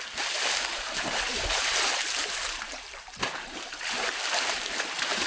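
A large fish thrashing at the water surface as it strikes at bait held on a stick, making continuous churning splashes, with a fresh surge of splashing a little over halfway through.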